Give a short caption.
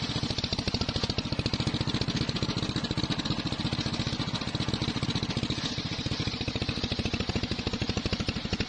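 A homemade circular saw bench running steadily, driven by an engine, as its blade cuts along a log.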